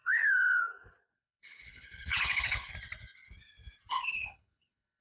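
Young sun conure calling: a harsh, raspy screech about two seconds in and a shorter squawk a little after four seconds. A short falling whistled note comes first.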